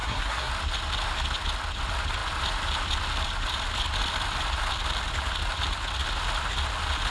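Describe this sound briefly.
Motorcycle riding at a steady road speed: engine and tyre noise under a steady rush of wind on the microphone.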